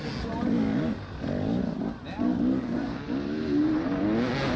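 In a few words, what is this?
motorcycle engine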